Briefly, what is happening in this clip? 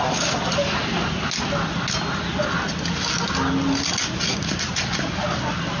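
Crispy fried pork belly skin crackling and crunching as a cleaver slices through it, a run of sharp cracks and clicks with the blade knocking on the wooden board.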